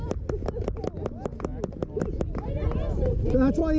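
A fast run of sharp, evenly spaced claps, about six a second, for the first two and a half seconds, with voices under them, then shouting voices near the end.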